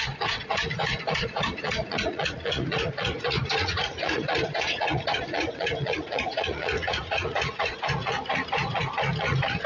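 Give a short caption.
Farm tractor's diesel engine running under way, heard close from the driver's seat as a rapid, even exhaust beat.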